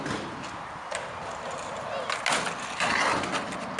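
Skateboard wheels rolling over asphalt, then a sharp crack of the board popping onto the ledge about halfway through, a scraping boardslide along the ledge and a clack as the board lands near the end.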